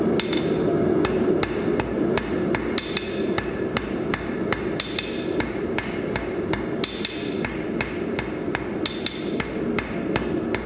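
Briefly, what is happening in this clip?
Hand hammer forging red-hot stainless-steel bar stock on an anvil, drawing the chopstick tip to a round taper.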